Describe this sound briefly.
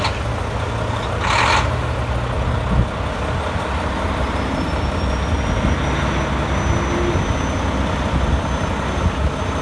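A 2011 Mack CXN truck tractor's diesel engine running.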